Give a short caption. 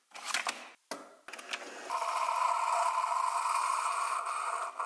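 Single-serve pod coffee brewer: a few clicks and knocks as it is closed and started.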